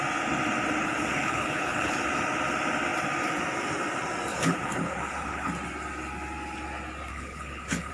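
Hitachi Zaxis 110 excavator's diesel engine running steadily as the machine is manoeuvred to level it, easing off toward the end. Two short sharp knocks come about four and a half and seven and a half seconds in.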